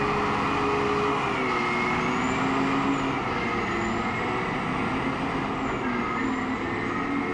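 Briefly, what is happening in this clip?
Caterpillar 777D haul truck's V8 diesel engine running as the truck drives away, with a high whine over the engine note.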